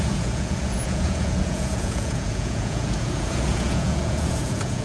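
Steady road traffic noise: a low engine rumble under an even hiss of vehicles moving on the road.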